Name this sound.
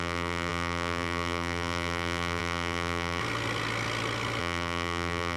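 tractor engine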